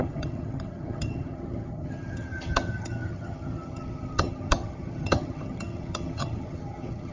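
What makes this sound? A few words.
spoon and glass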